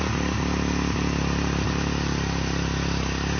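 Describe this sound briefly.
Mitsubishi petrol rotary tiller (walk-behind cultivator) engine running steadily as it tills garden soil.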